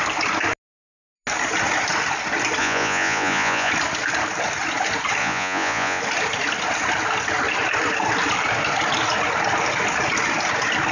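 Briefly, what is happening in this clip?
Steady rain, with runoff pouring in a stream off the edge of a tin roof.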